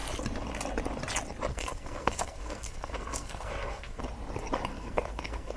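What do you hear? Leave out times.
A man chewing a mouthful of food close to the microphone, with many small sharp mouth clicks and smacks following one another throughout.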